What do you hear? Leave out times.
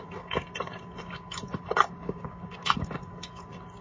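A person chewing a Twix candy bar, with quiet, irregular crunches of the cookie.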